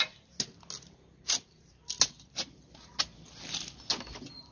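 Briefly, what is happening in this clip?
Curved hooked knife chopping and splitting bamboo: irregular sharp cracks and knocks of the blade biting into the cane, some much louder than others.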